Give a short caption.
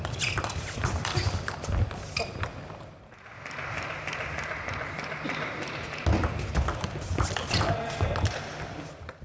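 Table tennis ball clicking off rackets and table in several quick doubles rallies, with a few louder hits. Voices and a stretch of clapping come between points.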